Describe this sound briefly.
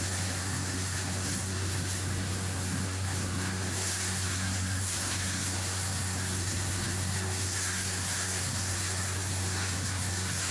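Silk cotton (kapok) cleaning machine running: an electric motor belt-driving a rotating drum.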